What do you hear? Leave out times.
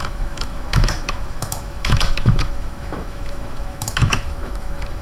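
Keystrokes on a computer keyboard: irregular single key taps, some in quick little clusters.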